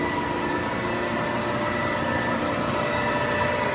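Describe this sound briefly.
Warner & Swasey No. 3 turret lathe running under its electric motor drive: a steady mechanical hum with several whining tones from the headstock gearing.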